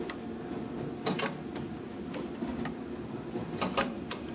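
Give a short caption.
AIM 3D CNC wire bender running through a bending cycle on metal rod: a steady machine hum under frequent sharp metallic clacks and clicks as the bending head turns and the rod is fed and bent.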